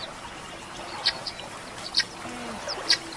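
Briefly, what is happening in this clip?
Helmeted guineafowl calling.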